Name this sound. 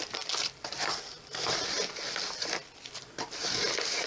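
packaging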